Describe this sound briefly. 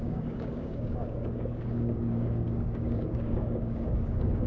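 Kayak being paddled on open river water: the paddle dipping and dripping.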